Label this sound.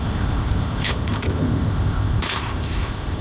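air rifle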